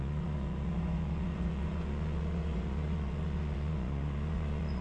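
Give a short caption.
Off-road vehicle engine running at low trail speed.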